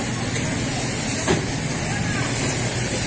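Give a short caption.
Car-wash ambience.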